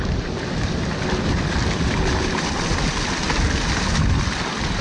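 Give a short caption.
A fountain jet splashing into a pool outdoors, with wind buffeting the microphone in irregular low rumbles.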